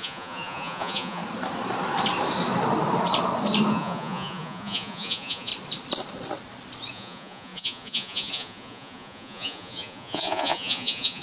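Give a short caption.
Small birds chirping and twittering in short bursts.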